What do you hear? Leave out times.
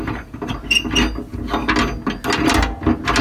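Irregular metallic clicks and clanks of a wrench tightening a bolt in a truck-bed rail mount.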